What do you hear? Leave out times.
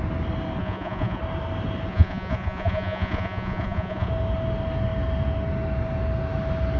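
Jet airliner running on the ground: a steady, unchanging whine over a low rumble.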